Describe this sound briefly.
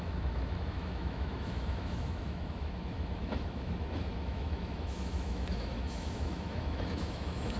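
Class 121 diesel railcar with a trailer car running slowly past.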